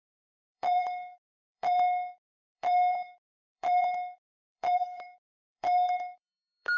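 Workout interval timer counting down: six short beeps, one a second, then a longer, higher-pitched beep signalling the start of the lift, followed right after by one more short beep.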